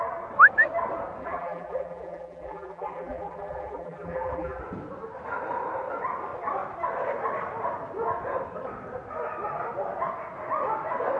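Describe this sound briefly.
Many dogs barking and yipping at once, a steady dense chorus without pause.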